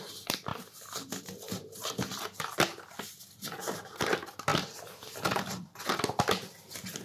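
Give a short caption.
Sheets of coloured paper rustling and crackling as they are folded accordion-style and the creases are pressed flat by hand, in irregular bursts with a few short pauses.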